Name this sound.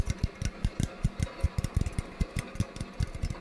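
tapping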